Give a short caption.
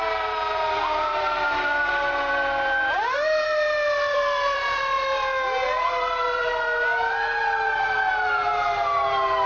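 Several emergency-vehicle sirens sounding at once from fire apparatus, a chief's SUV and an ambulance driving past in a line. Long wails rise and slowly fall, overlapping one another.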